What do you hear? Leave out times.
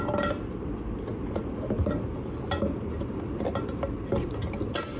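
Metal stacking tiffin carrier being handled: its tiers, lids and wire carrying frame clink and knock against each other in irregular taps.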